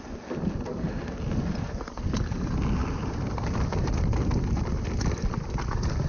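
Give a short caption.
Wind buffeting the microphone over a mountain bike's tyres running on loose slate gravel during a fast descent, with scattered sharp clicks and rattles from stones and the bike.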